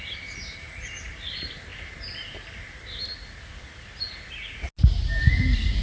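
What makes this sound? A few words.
birds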